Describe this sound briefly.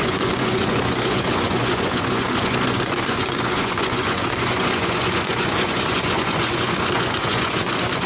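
A drag-racing funny car's engine idles with a rapid, pulsing rumble on the starting line.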